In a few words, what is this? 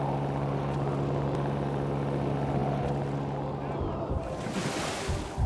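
airplane engine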